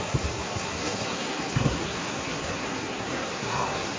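Shallow, fast river running over stones: a steady rush of water.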